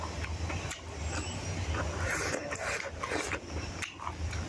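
Close-miked eating sounds: wet chewing and mouth smacks, with fingers squishing and mixing rice on a metal plate, many short sharp clicks over a steady low hum.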